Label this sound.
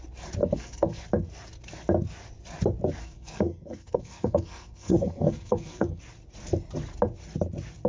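grinding stone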